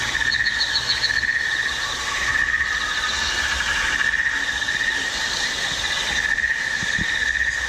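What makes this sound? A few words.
waterfall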